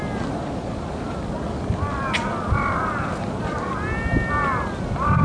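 Several short mewing calls from an animal, each rising then falling in pitch, some in quick pairs, with a low rumble coming in near the end.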